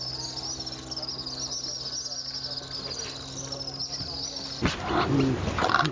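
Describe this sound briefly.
Outdoor wildlife ambience: a dense, high-pitched chorus of chirping insects and birds over a steady low hum.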